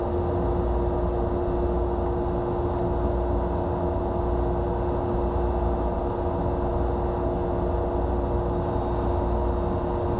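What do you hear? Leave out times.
Delta DJ-20 jointer running at full speed with a steady hum while a board is fed across its cutterhead.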